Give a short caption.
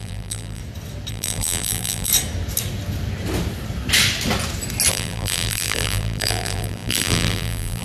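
Steel front-suspension parts being handled: irregular clicks, clinks and knocks as a tie rod end is fitted to the steering arm of a spindle.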